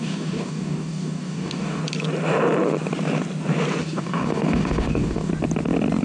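Close rustling and scraping of a sleeve and gloved hands moving a fishing pole among branches, starting about two and a half seconds in and busiest in the second half, over a steady low hum.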